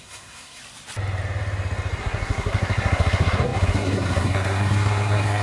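Motorcycle engine of a motorbike-pulled passenger cart running on the road, starting suddenly about a second in with a low, rapidly pulsing drone that grows louder as it comes closer.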